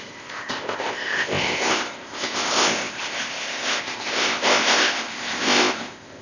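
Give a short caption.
Thin plastic shopping bag rustling in repeated uneven bursts as hands rummage through it.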